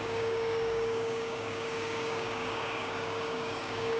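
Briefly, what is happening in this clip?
Bosch GAS 15 PS 1,100 W wet/dry extractor running with a steady whine while its floor nozzle, fitted with a squeegee insert in place of the brush, is drawn over a wet surface sucking up water.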